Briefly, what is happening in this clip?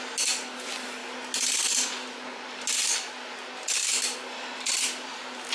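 A torque wrench's ratchet clicking in short back-and-forth strokes, run after run, as Loctited bolts on a GM 8.2 10-bolt rear axle's limited-slip differential carrier are run down before being torqued. A steady low hum runs underneath.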